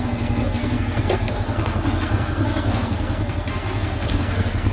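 Honda Transalp's V-twin motorcycle engine running steadily at low revs, with one sharp knock about a second in.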